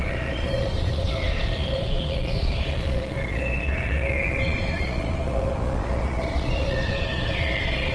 Abandoned soviet rocket base
Inside the rocket tunnel